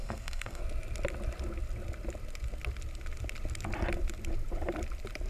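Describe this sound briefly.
Underwater sound picked up by an action camera in its waterproof housing while snorkeling over a coral reef: a steady low rumble of moving water.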